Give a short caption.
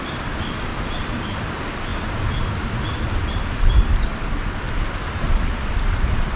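A shallow mountain river rushes steadily over gravel and stones.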